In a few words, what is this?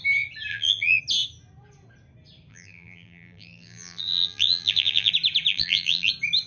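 magpie-robin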